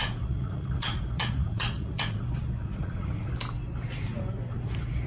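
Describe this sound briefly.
Wall rocker light switch flicked on and off again and again.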